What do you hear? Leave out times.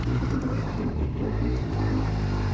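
Honda CRF110F pit bike's small single-cylinder four-stroke engine ridden hard, its revs climbing and dropping over and over as the throttle is worked.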